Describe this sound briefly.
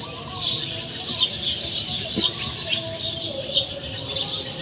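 Many small birds chirping in a dense, continuous chorus of quick, high chirps, with a few lower calls among them.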